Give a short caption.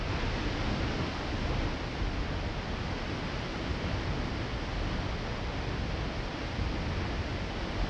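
Aberdeen Falls pouring into its plunge pool: a steady, loud rush of falling water.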